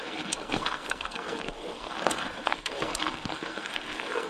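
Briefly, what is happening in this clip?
Bicycle being ridden over a rough surface: a steady rolling noise with frequent irregular clicks and rattles from the bike.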